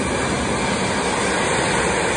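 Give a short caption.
Saab JAS 39 Gripen C fighter jet in display flight: the steady, broad noise of its single Volvo RM12 turbofan.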